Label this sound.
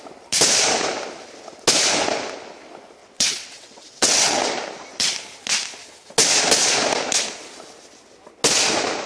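firework cake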